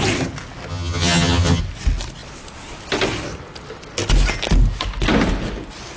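BMX bike on a concrete skatepark ramp: two heavy thuds with clatter as the tyres and frame hit the ground, about three seconds apart, between lighter tyre scrapes and knocks.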